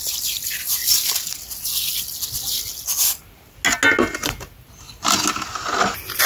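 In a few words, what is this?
bleat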